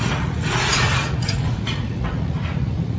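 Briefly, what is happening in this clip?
Things being handled and set down on a sheet-metal workbench.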